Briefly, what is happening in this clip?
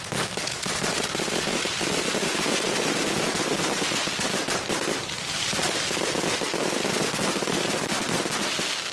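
Aerial fireworks bursting in quick succession, with dense crackling and many sharp bangs.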